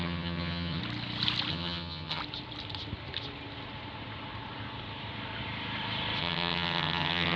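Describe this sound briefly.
Water trickling and splashing as a mesh lift net on bamboo poles is raised and worked in shallow water.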